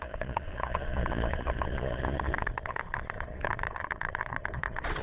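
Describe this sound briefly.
Underwater sound of a dolphin pod: whistles sweeping up and down in pitch, several overlapping at a time in a few bouts, over rapid clicking, with a steady hum underneath.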